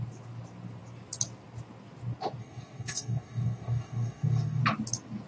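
A few sharp, separate computer mouse clicks, about five spread over several seconds, over a low background hum.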